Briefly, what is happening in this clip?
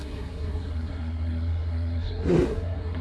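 A motor vehicle's engine running steadily with a low hum.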